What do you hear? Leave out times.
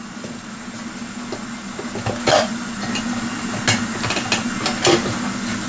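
Clicks and taps of a Master Crafters clock's metal back plate being worked loose and popped off by hand.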